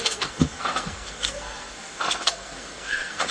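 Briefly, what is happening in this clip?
A pigeon cooing in the background, with irregular sharp knocks and taps of wooden battens being handled against a timber shed frame.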